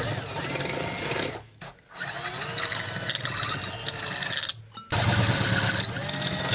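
Cordless drill boring through the metal pieces of a radiator cap held in locking pliers. It runs in three bursts of two to three seconds each, with short stops between.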